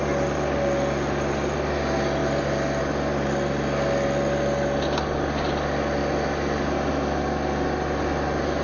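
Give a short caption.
John Deere 1025R compact tractor's three-cylinder diesel running steadily while its front loader and grapple handle a log.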